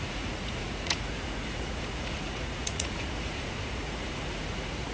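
Computer mouse buttons clicking over a faint steady hum: a single click about a second in, then two quick double clicks, one near the middle and one near the end.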